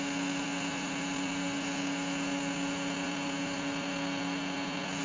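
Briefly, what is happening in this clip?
TIG torch arc running steadily during TIG brazing.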